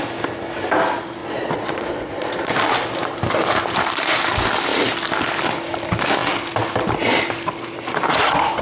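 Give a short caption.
Plastic shrink wrap crinkling in irregular bursts as it is slit with a knife and torn off a sealed box of hockey cards, with rustling and scraping of the cardboard box as it is opened and the packs are lifted out. A faint steady hum runs underneath.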